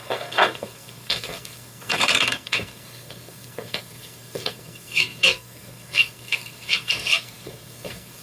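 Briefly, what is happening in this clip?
Pliers clicking and clinking against the metal frame and springs of a 1965 Corvette seat bottom as it is taken apart.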